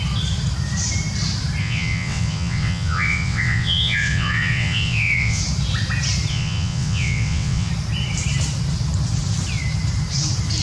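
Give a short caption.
Birds chirping, many short calls repeated again and again and overlapping.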